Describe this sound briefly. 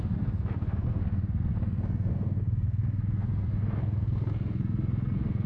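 Motorcycle engine running steadily while the bike is ridden, its firing pulses loud and even.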